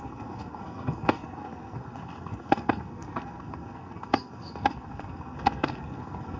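Bicycle rolling along a road: a steady rumble of tyres and wind, with about seven sharp metallic clicks or rattles from the bike now and then, some in quick pairs.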